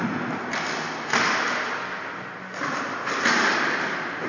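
Floor hockey sticks clacking and hitting the ball on a hardwood gym floor: a handful of sharp knocks, each echoing around the hall.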